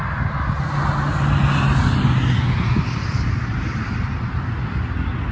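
A passing vehicle: a low engine hum with road noise that swells to a peak about one and a half seconds in, then fades.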